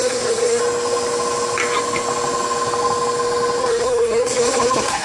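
KitchenAid stand mixer's motor running steadily with a whine, its flat beater creaming butter and sugar in the steel bowl. Near the end it is switched off and the whine falls away as the motor winds down. A small knock about one and a half seconds in.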